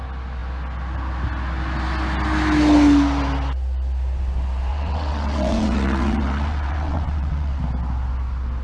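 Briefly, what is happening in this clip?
BMW X4 M's twin-turbo straight-six as the SUV drives past.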